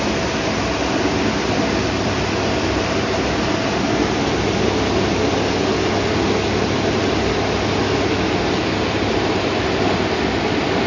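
Steady hiss and low hum of aquarium equipment: air pumps bubbling air through sponge filters in rows of fish tanks.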